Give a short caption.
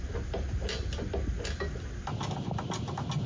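Hand ratchet clicking as a 13 mm bolt is turned into a steel bumper bracket.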